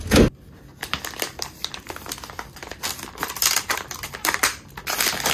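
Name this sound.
paper wrapping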